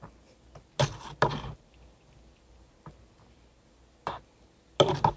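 Metal spoon knocking and scraping against aluminium camping pots and a bowl while chicken and vegetables are served onto rice: a few sharp clinks, a pair about a second in and a quick cluster near the end.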